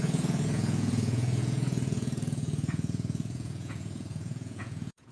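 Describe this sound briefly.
Sharp metallic clicks and taps of a wrench working the brake caliper bolts.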